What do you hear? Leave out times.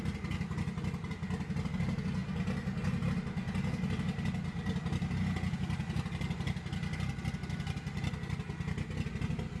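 Turbocharged Toyota 5E-FE four-cylinder engine in a Starlet idling steadily.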